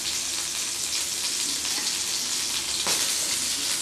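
Hot oil sizzling steadily in a frying pan around rava-coated oil sardines being shallow-fried, with a metal spoon working in the pan to lift the cooked fish out. A single sharp click of the spoon against the pan comes about three seconds in.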